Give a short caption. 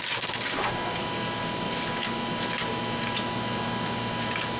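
Baseball cards being handled and sorted by hand, giving soft clicks and rustles.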